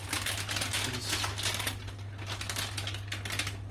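Plastic packaging crinkling and crackling as a pack of sausages in a plastic bag is handled, a quick irregular run of small crackles, over a low steady hum.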